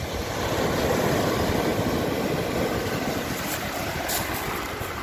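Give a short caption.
Black Sea surf breaking and washing up over a pebble beach.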